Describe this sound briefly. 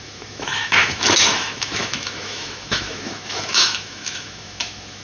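Brass latches and hinged wooden doors on a child's latches board clicking and rattling as a baby fiddles with them.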